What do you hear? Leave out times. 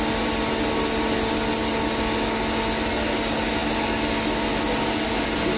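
SCR50M rotary screw air compressor running with a steady hum and hiss.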